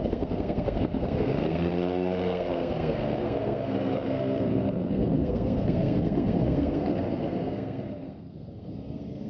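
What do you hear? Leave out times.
A gyroplane's flat-four Rotax engine and pusher propeller, heard from an onboard camera with wind rushing over the microphone. The engine pitch sags and recovers several times as the throttle is worked on approach and landing.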